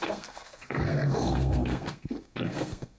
| - Description - |
Group of pigs making noises in their pen, recorded in a rural area.